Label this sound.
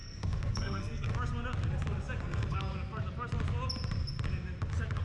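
basketball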